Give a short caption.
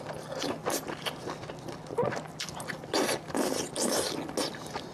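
Close-miked eating of braised pork intestine stuffed with pig brain: biting, sucking and chewing the soft, sauce-coated casing, with irregular wet smacks and a few longer sucking sounds.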